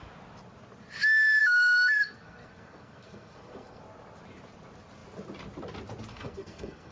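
A handmade turned lacewood two-tone wooden whistle blown once for about a second, starting about a second in. It sounds a clear high note, then steps down to a slightly lower one. It is blown as a recall call for a dog.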